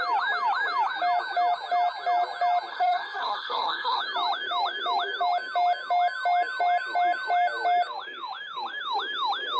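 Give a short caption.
Weather alert radios sounding their alarms together for a severe thunderstorm watch. A steady high tone with repeating beeps comes first.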